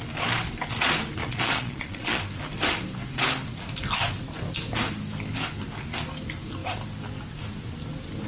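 A mouthful of crunchy breakfast cereal with marshmallows in milk being chewed: a faint crunch roughly every half second, growing weaker after about five seconds.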